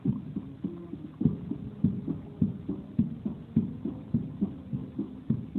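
A bass drum beating steady march time, a little under two beats a second, with faint held band notes underneath.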